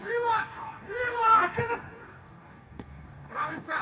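Men shouting drawn-out calls to each other across a football pitch during play, in three bursts, with a short knock about three seconds in.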